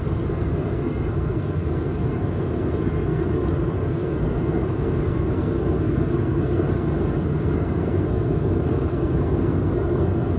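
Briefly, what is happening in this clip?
Inside the cabin of an Airbus A220 airliner in flight during the descent.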